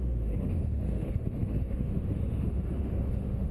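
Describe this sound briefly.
Turbocharged Honda D16 four-cylinder engine in a Civic.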